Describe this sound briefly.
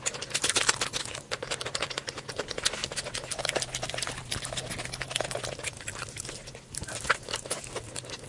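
Close-miked eating: wet chewing and smacking with crunching, as curry and rice are eaten by hand, with squelching as the curry-soaked rice is mixed with the fingers.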